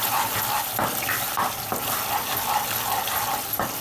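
Tomato masala sizzling as it fries in a pan, stirred with a wooden spatula that knocks and scrapes sharply against the pan several times in the middle and once near the end.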